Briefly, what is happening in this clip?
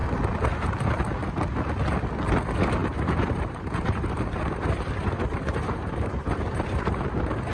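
Wind buffeting the microphone held out of a moving passenger train's window, over the train's steady running noise.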